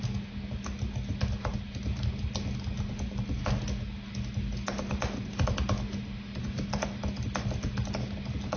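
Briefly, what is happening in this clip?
Typing on an Apple Magic Keyboard 2's low-profile scissor-switch keys: a quiet, continuous run of quick, irregular key clicks.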